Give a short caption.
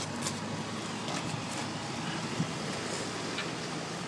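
Tractor engine running steadily at idle close by, with a few light metallic clicks.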